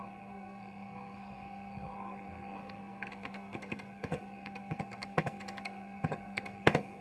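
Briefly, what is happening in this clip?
Key presses on a computer keyboard.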